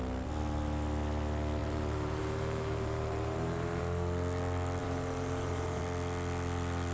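A Macfly paramotor's two-stroke engine and propeller running steadily in flight, its pitch rising slightly about three and a half seconds in.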